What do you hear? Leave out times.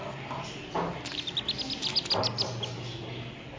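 Black-bellied whistling duck duckling giving its distress call: quick runs of short, high, sharp peeps, repeated in bursts of several peeps at a time.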